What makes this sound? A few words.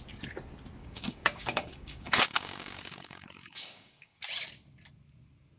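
impact wrench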